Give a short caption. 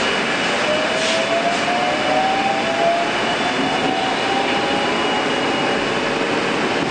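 81-760/761 'Oka' metro train heard from inside the car, running steadily on the rails as it pulls out of a station.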